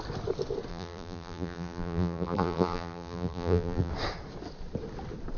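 Scattered, irregular knocks and splashy rustles over low wind rumble on the microphone, as a hooked largemouth bass is fought and reeled in beside a kayak.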